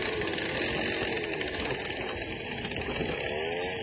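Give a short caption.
Small engine of a lure-coursing machine running hard as it pulls the lure across the field, its pitch rising and falling a few times as the speed changes.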